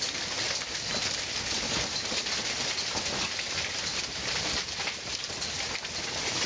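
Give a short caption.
Hailstorm: hail and rain pelting down hard in a dense, steady clatter on a roof and the ground.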